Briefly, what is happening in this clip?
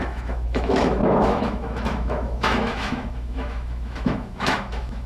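A large disc of thin galvanized sheet steel being lifted and bent into a cone, flexing and rumbling and scraping over a plywood bench in about five separate rushes.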